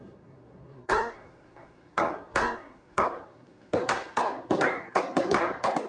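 A slow clap by a small group. Single hand claps with echoing tails come about a second apart, then speed up to about four claps a second as more people join in.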